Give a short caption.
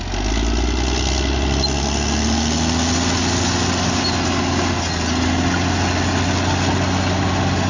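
Diesel engine of a Caterpillar D6R crawler bulldozer running steadily under work.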